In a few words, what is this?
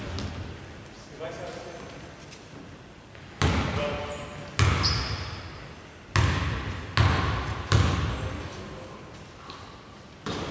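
basketball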